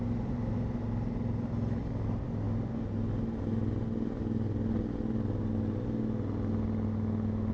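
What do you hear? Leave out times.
Honda Africa Twin motorcycle engine running steadily at cruising speed, with wind rushing past.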